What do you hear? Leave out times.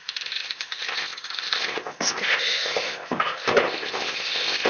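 A 1980 Fisher-Price plastic airplane pull toy being rolled back and forth, its wheels and spinning propeller making a rapid mechanical clatter.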